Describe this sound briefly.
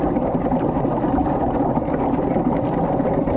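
Water spinning in a whirlpool as it drains down a sink drain, a steady rushing of water that keeps the same level throughout.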